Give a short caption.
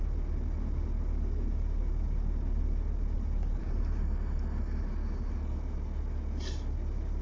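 Steady low road and engine rumble of a moving car, heard from inside the cabin.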